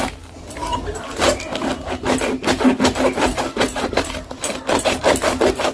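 A head of cabbage being sliced by drawing it against a boti, the fixed curved floor blade: a run of crisp cuts, about three or four a second, with one sharp cut right at the start.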